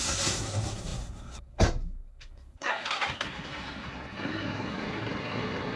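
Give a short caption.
Quad bike engine starting and running in a string of short cuts, with sharp knocks and clunks from loading pipe and hitching a trailer.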